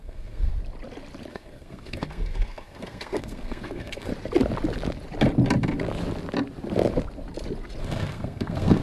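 Irregular clicks and knocks of rod, reel and gear against a small fishing boat while a hooked fish is fought, with wind buffeting the microphone early on.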